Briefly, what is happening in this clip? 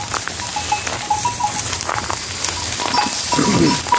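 Bells on grazing sheep clinking on and off as the flock moves, over a steady crackle of dry wheat stalks being pushed through and eaten.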